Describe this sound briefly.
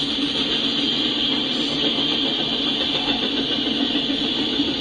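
Freight train of autorack cars rolling past, a steady noise of the moving train, heard through a screen's speaker from a live camera feed.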